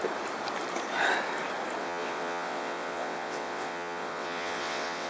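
Seawater sloshing and gurgling around a camera held at the water's surface, with small scattered clicks and a brief louder splash about a second in.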